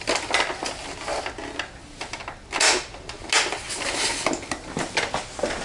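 Handling noise from a portable cassette radio: small plastic clicks and rustling, with two sharp clicks about three and three and a half seconds in.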